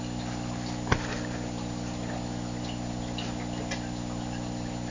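Steady electrical hum of aquarium equipment, a filter or air pump running, with one sharp click about a second in, a smaller click near the end and faint scattered ticks.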